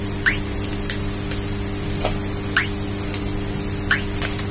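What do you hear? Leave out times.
Scattered faint clicks and short ticks of a finger tapping the touchscreen of a bus route-announcer controller.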